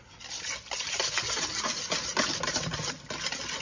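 Wire whisk stirring thick cranberry sauce and chili sauce in a stainless steel bowl, a quick, continuous run of wet stirring strokes with the whisk working against the metal, starting about half a second in.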